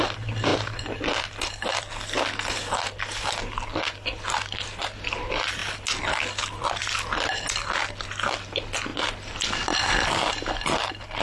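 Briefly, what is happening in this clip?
Close-miked crunching and chewing of crispy fried perilla with seeds and chili crisp: a dense, continuous run of sharp crackles. A low steady hum runs underneath.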